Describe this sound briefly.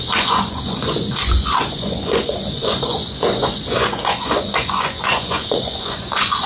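Close-up eating sounds: crunchy bites into crisp fried mathi (sardines) and wet chewing, with many sharp crunches and clicks, unevenly spaced, all the way through.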